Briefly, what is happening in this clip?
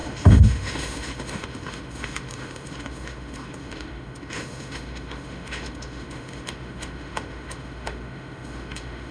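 Silicone spatula stirring thick gravy in a frying pan: faint scraping and soft ticks over a low steady hum.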